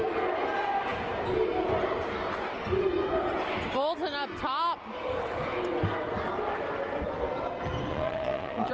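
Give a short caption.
A basketball being dribbled on a hardwood gym floor, its bounces echoing in the hall, with crowd voices going on throughout.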